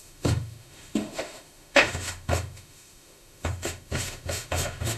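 About a dozen sharp, irregular clicks and light knocks, the loudest about two seconds in.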